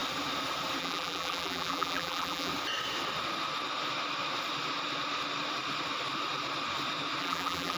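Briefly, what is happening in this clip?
Loud steady engine-like machinery drone with a constant high whine over a low rumble, unchanging throughout.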